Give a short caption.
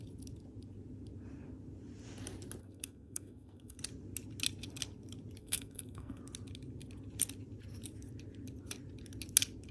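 Lego Technic plastic parts clicking and snapping as they are fitted together by hand.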